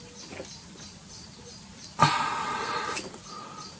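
Plastic rubbing on plastic as a slotted blue plastic sleeve is pushed onto a USB plug: about two seconds in, one scraping squeak that lasts about a second.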